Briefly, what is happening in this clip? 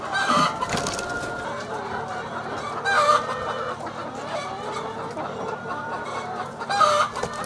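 A large flock of hens in a poultry house clucking all together in a steady chatter.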